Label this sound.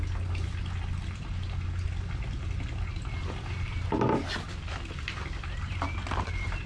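fountain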